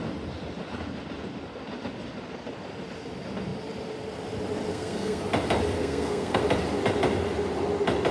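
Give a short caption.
Keihan 3000 series electric train pulling away and accelerating.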